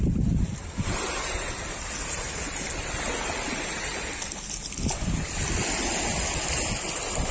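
Sea waves washing onto a sandy beach, with wind rumbling on the microphone.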